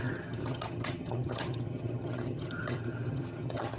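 Cardboard toy box being pried open by hand: scattered small clicks and scrapes of the paperboard flap, with one sharper snap near the end, over a steady low hum.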